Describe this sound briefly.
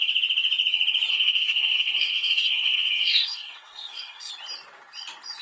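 Canary singing.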